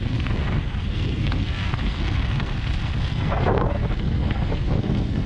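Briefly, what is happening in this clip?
Wind buffeting the microphone: a constant heavy low rumble, with gusts flaring up a few times.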